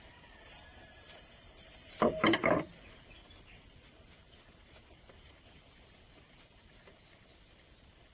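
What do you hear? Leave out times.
Steady high-pitched insect chorus throughout.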